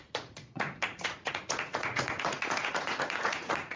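A small group applauding: a few scattered claps that quickly thicken into steady clapping.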